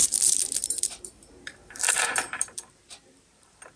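Jewelry and its plastic packaging being handled: crinkly rustling with small hard clicks and clinks. It comes in two short bursts, the first about a second long and the second about two seconds in.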